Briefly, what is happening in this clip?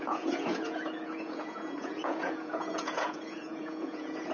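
Enamelled copper magnet wire clicking and rustling as it is handled and pressed into the slots of an electric motor stator during rewinding, with scattered light metallic taps and clinks against the steel stator and frame. A steady low hum runs underneath.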